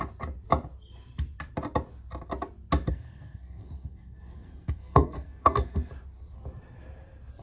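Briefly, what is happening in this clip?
A long hand screwdriver tightening the clamping screws of a shower tray's waste trap, making a run of irregular sharp clicks and light knocks as it is turned and regripped. The fitting is being drawn up tight onto the tray.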